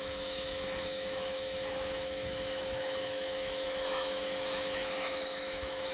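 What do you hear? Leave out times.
Kärcher K5 electric pressure washer running, a steady motor whine under the hiss of the water jet spraying mildew off a plastic garden seat.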